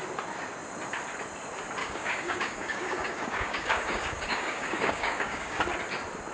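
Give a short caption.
Footsteps clattering on the metal-grating deck of a suspension footbridge, a string of irregular clicks and knocks, with a steady high-pitched hum behind them.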